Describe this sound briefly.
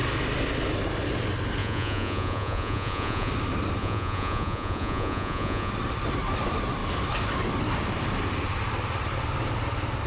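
Vehicle on the move.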